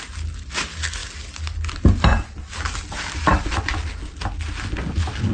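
Plastic wrap crinkling as wrapped bowls and plates are handled, with one sharp knock about two seconds in, the loudest sound, as of a dish set down on the wooden table.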